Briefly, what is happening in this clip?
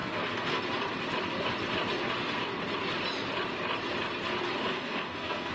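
Wire crimping machine, two large toothed steel wheels meshing and bending wire into a wave, making a dense continuous metallic clatter.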